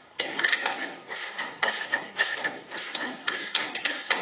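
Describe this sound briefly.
Hand ratchet clicking in quick repeated strokes as the nuts on U-bolt exhaust clamps are tightened, with a couple of brief pauses.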